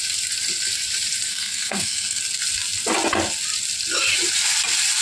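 Sliced onions sizzling in hot mustard oil in a kadhai, a steady frying hiss, with a few light knocks against the pan from about the middle on as the onions are stirred.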